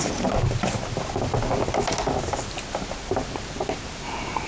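Clear plastic blister packaging crinkling and clicking as it is handled and turned over, an irregular scatter of sharp crackles that thins out near the end.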